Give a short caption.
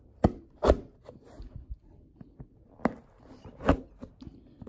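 A sealed cardboard trading-card box being unwrapped and opened by hand: intermittent tearing and crinkling of its packaging.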